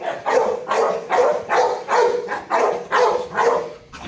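An XL American Bully barking repeatedly, about two barks a second, at the decoy during protection training.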